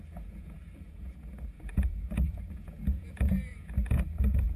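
Strong wind buffeting the camera microphone as a low rumble, with choppy water and sharp thumps and knocks coming several times, most in the second half.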